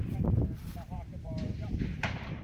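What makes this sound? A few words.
rifle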